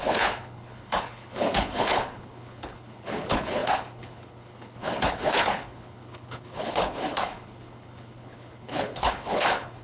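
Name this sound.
push-up board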